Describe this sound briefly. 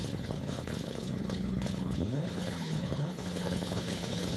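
Mitsubishi Lancer Evolution's turbocharged four-cylinder engine being revved in repeated quick blips, each rising and falling back.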